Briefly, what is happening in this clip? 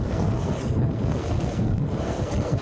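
Diesel locomotive and passenger carriages passing close by on the rails, loud.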